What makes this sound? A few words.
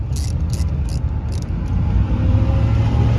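ratchet wrench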